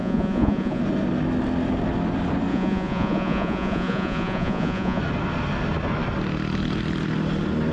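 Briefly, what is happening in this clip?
Off-road motorcycle engine running hard, its pitch rising and falling again and again as the throttle is opened and closed.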